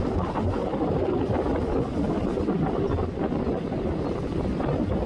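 Wind buffeting the microphone: a loud, steady rush with uneven gusts, deepest in the low end.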